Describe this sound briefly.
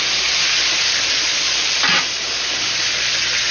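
Floured, battered chicken pieces frying in hot canola oil in a cast-iron skillet: a steady, loud sizzle.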